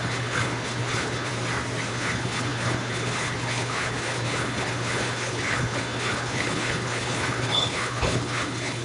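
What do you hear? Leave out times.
Electrolux Direct Drive top-loading washing machine spinning its tub in the drain-and-spin phase.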